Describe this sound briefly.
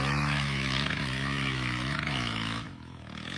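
Dirt bike engine revving up and down over and over as the rear wheel spins through deep mud.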